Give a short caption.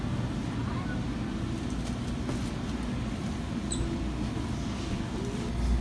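Grocery store ambience: a steady low hum with faint, indistinct voices and a few small squeaks.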